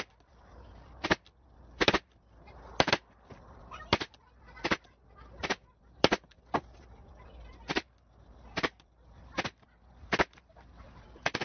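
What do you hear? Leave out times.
A mallet striking a hole punch through leather, punching a row of stitching holes.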